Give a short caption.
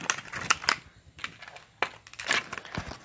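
Plastic toy packaging crinkling and crackling as it is worked open with scissors: an irregular run of short clicks, snips and rustles.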